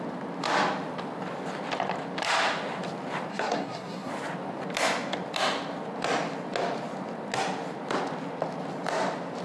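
Plastic base cover of an Acer Extensa laptop being pressed onto the chassis, its snap clips clicking into place one after another: a series of sharp clicks, about one or two a second, over a faint steady hiss.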